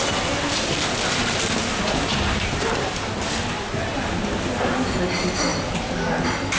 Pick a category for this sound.
Soundscapes > Urban